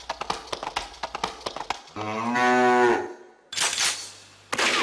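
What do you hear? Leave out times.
A bull's moo.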